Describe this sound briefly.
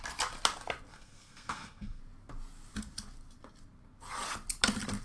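Plastic shrink wrap being torn and crinkled off a hockey card box, with irregular rustling, crackling and sharp clicks of the cardboard box and foil packs being handled.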